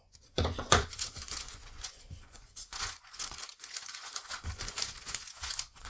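Clear plastic kit bag crinkling and rustling as a plastic model sprue is handled and slid about inside it, with a sharp tap about a second in.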